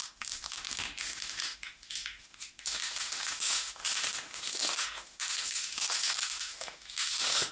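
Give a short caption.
Gift wrapping on a small package being torn and crumpled by hand as it is unwrapped, in irregular crackling bursts with short pauses between them.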